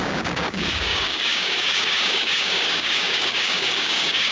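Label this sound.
explosions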